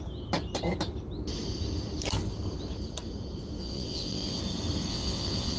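Small aluminium camping kettle set down on the pot supports of a portable gas stove with a few light metal clinks, then one sharp click about two seconds in and a fainter one a second later, over a steady high hiss.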